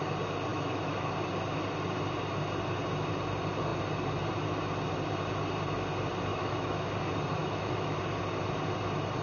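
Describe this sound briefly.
Hot-air rework station blowing steadily while a BIOS chip is desoldered from a laptop motherboard: an even rushing noise with a faint hum in it.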